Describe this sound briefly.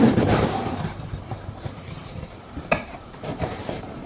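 Corrugated cardboard mailer box being handled and opened.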